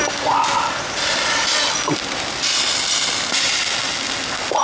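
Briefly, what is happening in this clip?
A whole fish is handled and turned on a wire grill rack over charcoal, with sharp clicks from the rack and faint sizzling.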